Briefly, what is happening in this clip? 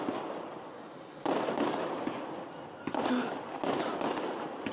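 Fireworks display.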